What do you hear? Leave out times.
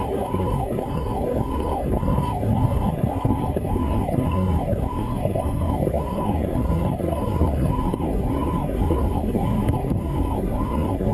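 Fire truck siren on a fast yelp.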